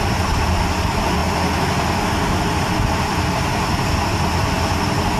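Steady low background rumble of room noise, with no distinct events.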